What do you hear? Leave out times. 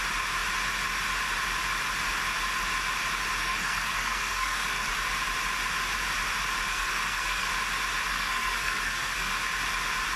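Steady rush of airflow over a wing-mounted microphone, mixed with the drone of a Diamond DV20 Katana's engine and propeller in level cruise flight. There is a constant tone throughout and no change in power.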